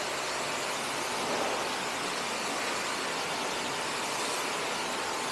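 Pressure washer spraying water onto a car's door panel, a steady hiss with a faint steady whine, rinsing off degreaser.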